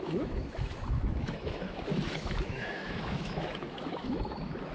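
Wind buffeting the microphone over water lapping against a small boat's hull, with scattered light knocks.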